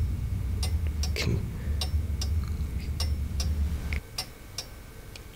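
Clock ticking faintly, roughly two ticks a second, over a low hum that stops about four seconds in.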